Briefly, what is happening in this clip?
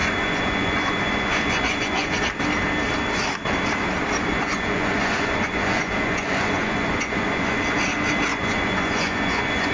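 Continuous rasping of a hand tool scraping deposits off a large curved metal part, over the steady drone and whine of ship's engine-room machinery.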